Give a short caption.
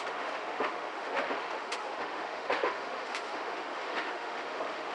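Railway carriage running along jointed track: a steady rolling rumble with irregular sharp clicks of the wheels over rail joints and pointwork.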